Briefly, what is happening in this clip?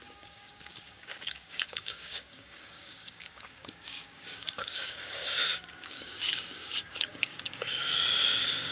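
Close-up eating sounds of a man eating rice and chicken curry by hand: wet chewing and lip smacks with many small clicks.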